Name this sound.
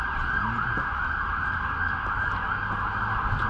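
siren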